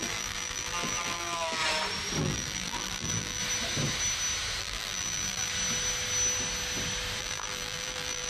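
A machine running steadily with a high-pitched whine over a hiss, with a few dull knocks about two and a half to four seconds in.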